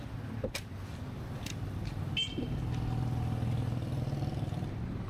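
A motor vehicle engine running close by, growing louder about halfway through, with a few sharp clicks and knocks.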